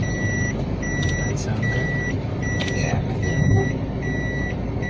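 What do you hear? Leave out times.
A car's reverse-gear warning beeper sounding a steady, evenly repeating beep over the low hum of the running engine. It signals that the automatic's selector is in R while the car reverses.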